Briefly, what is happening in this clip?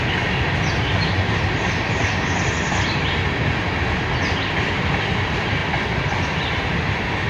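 Freight train of tank cars and hopper cars rolling past with a steady rumble and rail noise.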